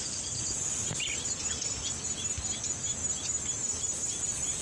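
Insects trilling in a steady, high, rapidly pulsing buzz, with a row of faint short chirps below it and one sharp click about a second in.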